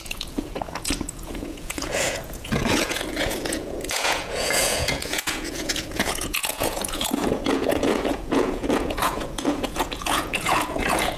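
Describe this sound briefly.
Close-miked eating sounds: chewing mouthfuls of rice and paneer gravy eaten by hand, with crisp roasted papad being broken and crunched. There are many irregular crackles and crunches throughout.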